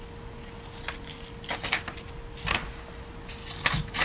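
Scissors snipping through folded plain white computer paper: several short separate snips about a second apart, with a quick cluster of cuts near the end.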